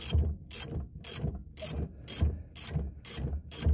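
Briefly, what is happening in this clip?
Hand ratchet wrench with a socket backing out a driveshaft U-joint flange bolt.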